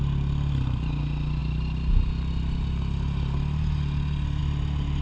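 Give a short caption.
Dirt bike engine pulling away.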